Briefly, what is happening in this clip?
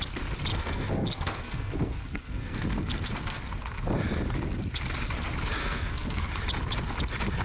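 Mountain bike riding down a trail: wind buffeting the microphone as a steady rumble, with the tyres rolling over the trail surface and the bike rattling and knocking over bumps throughout.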